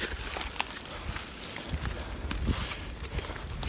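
Footsteps on leaf litter and twigs along a forest trail, coming as irregular short clicks, over a low rumble on the microphone.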